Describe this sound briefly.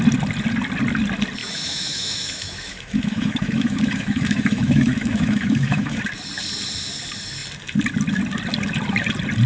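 Scuba diver breathing through a regulator underwater. Each breath is a short hiss of inhalation through the demand valve.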